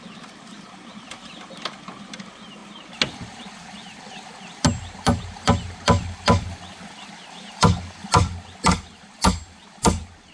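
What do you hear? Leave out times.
Hammer striking a wooden pole joint on a coop frame.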